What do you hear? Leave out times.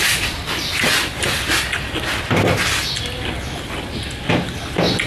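Dishes and utensils being handled during a meal.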